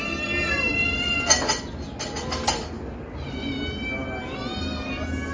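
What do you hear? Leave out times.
Several kittens mewing over and over, many short high calls that rise and fall in pitch and overlap one another.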